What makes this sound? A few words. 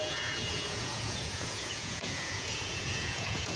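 fish splash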